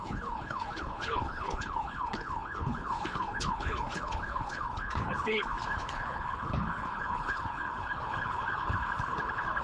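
Emergency vehicle siren in a yelp, each sweep falling in pitch, about three a second, quickening to a faster warble in the second half.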